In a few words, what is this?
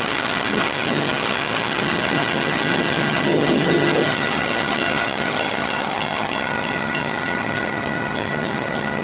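freight train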